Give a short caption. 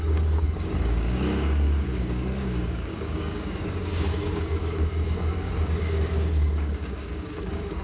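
ATV engine running under load as it climbs and drives through mud, its pitch rising and falling with the throttle.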